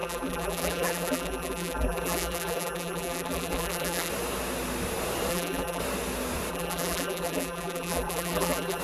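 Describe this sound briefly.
Concept2 SkiErg's air-resistance flywheel fan whirring.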